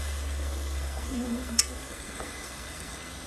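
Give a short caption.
Ground beef and onion sizzling in a skillet as a wooden spatula stirs it, with occasional sharp clicks of the spatula against the pan.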